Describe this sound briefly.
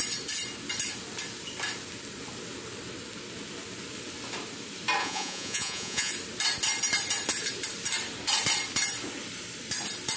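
Beef and fried rice sizzling on a flat-top hibachi griddle, a steady hiss of frying broken by frequent sharp clacks and scrapes of two metal spatulas on the steel plate.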